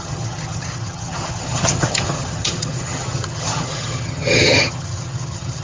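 Steady low hum of aquarium equipment, with a handful of sharp clicks about one and a half to two seconds in and a short breathy hiss about four seconds in.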